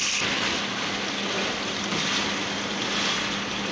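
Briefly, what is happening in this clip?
Chicken curry masala sizzling as it fries in a karahi over a gas flame, stirred with a wooden spatula.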